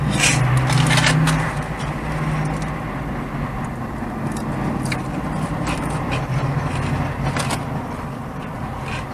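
Fast-food packaging and a small plastic sauce cup crinkling and clicking now and then as battered fish and shrimp are eaten, over a low steady hum.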